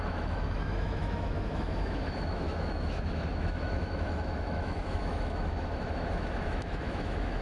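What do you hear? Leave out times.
Freight train rolling past.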